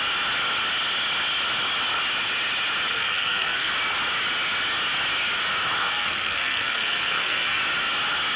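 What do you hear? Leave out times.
ATV engine running steadily while the quad rides along the trail, loud and even, with no breaks or big changes in speed.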